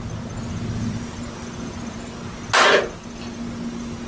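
A glass nail polish bottle set down on a hard surface: a single short clack about three-quarters of the way in, over a faint steady hum.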